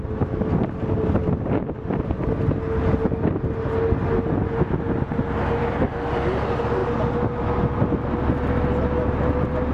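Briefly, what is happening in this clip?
Inside a LiAZ-677M bus under way: its ZIL V8 petrol engine drones steadily.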